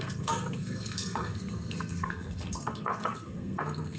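A bare hand kneading chicken wing pieces in cornstarch in a glass bowl: irregular wet squelching and sticky clicking, several a second, as the pieces are squeezed and turned. A steady low hum runs underneath.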